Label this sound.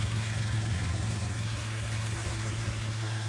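freight train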